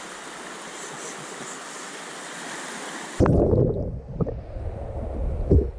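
Steady rushing of a river pool fed by a waterfall. Just past the middle the sound turns abruptly muffled and low as the camera goes underwater, with sloshing rumbles and a few dull thumps of water against it.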